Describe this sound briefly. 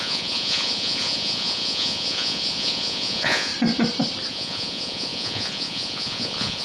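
A steady high chirring of insects.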